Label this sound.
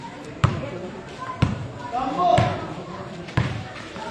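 basketball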